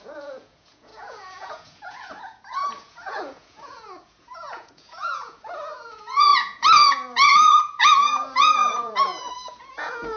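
Three-and-a-half-week-old Doberman puppies whining and yelping in a string of short, high-pitched cries that mostly fall in pitch. A louder run of about seven yelps comes in the later part, and the crying dies away near the end.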